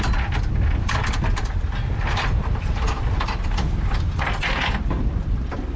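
Wind buffeting the microphone with a steady low rumble, and water splashing in several short bursts.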